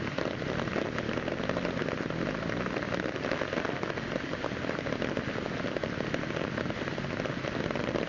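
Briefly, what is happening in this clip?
Torrential rain pattering hard and steadily on the foliage, a dense crackle of drops.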